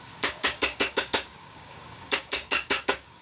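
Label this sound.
hammer and chisel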